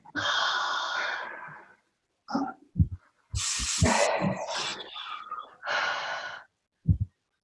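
A man breathing heavily, with long noisy breaths in and out, as he strains against a mobility ball pressed under his shoulder blade. There are a few soft low thuds between the breaths.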